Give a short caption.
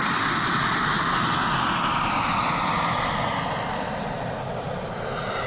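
Large turbine-powered RC model of an SA 315B Lama helicopter in flight: a steady high turbine whine over the rotor and exhaust noise.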